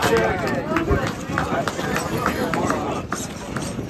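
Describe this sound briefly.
Indistinct voices of people talking, with scattered light knocks and clicks throughout.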